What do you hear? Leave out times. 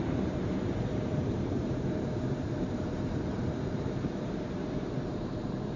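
Automatic car-wash blow dryers passing over the car, heard from inside the cabin.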